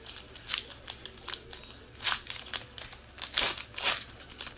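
Foil trading-card pack wrapper crinkling and tearing as it is ripped open by hand, in a series of short rasping rips.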